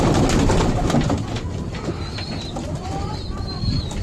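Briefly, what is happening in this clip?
Domestic pigeons cooing: repeated rolling coos in bouts.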